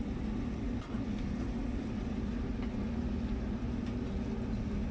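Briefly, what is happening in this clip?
Loud steady mechanical drone of commercial kitchen machinery, a low hum that never changes. A long metal spoon stirring salmon liver and onions in an aluminium sauté pan adds a few light scrapes and clinks.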